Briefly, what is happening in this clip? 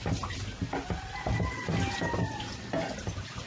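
Wooden spatula scraping and knocking against a nonstick frying pan as scrambled egg is stirred, with a steady frying sizzle underneath.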